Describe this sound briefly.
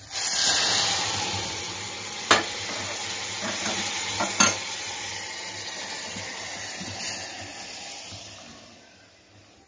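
Hot oil sizzling with a tempering of dried red chillies, green chillies and garlic in a steel pan, with a few sharp metal clinks.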